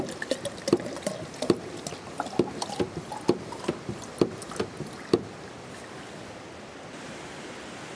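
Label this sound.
hand pump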